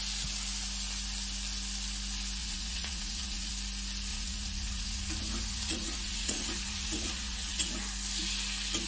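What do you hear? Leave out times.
Potato cubes, onions and green peppers sizzling in oil in a kadai while a spatula stirs them, scraping and tapping against the pan.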